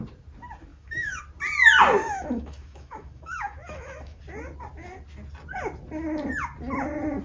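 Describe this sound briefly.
A litter of Australian Shepherd puppies whimpering and squeaking, with many short gliding cries overlapping.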